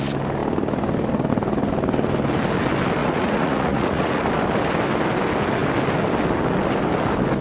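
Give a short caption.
Helicopter in flight: a steady rushing noise throughout.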